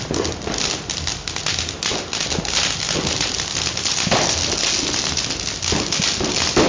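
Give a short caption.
Many fireworks going off at once: a dense, unbroken crackle of bangs and pops.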